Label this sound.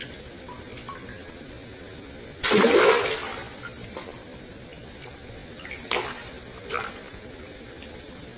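water balloon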